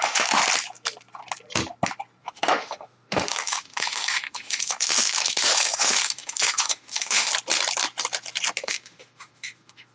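Plastic wrapping crinkling and rustling in irregular bursts as a sealed hockey card box is unwrapped and opened by hand. The rustling stops about nine seconds in.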